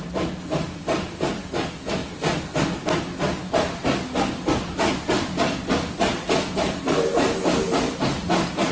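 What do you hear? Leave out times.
Steam locomotive Victor, a Bagnall 0-6-0 saddle tank, working hard as it pulls away, heard close up from the train.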